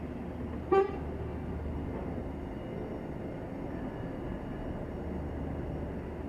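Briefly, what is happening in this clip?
A heavy goods vehicle's diesel engine runs steadily at low revs, heard from inside the cab as a low rumble.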